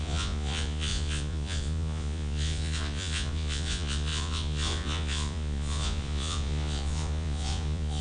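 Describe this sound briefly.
Three toothbrushes scrubbed against teeth in a performed trio, a dense run of rapid scratchy bristle strokes. The brushing is pitched, shaped by each player's mouth into high, medium and low tones.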